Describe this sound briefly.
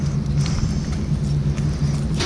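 A goat licking and nibbling a person's fingers: faint wet mouth clicks.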